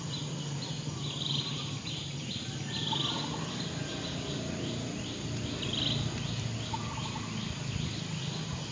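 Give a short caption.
Forest ambience: insects chirping in a dense, steady high pulse.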